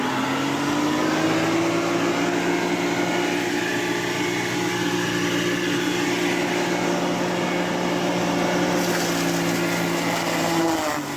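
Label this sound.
feed chopper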